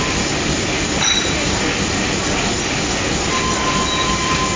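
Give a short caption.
Komori Lithrone sheet-fed offset printing press running: a loud, steady mechanical clatter and rumble.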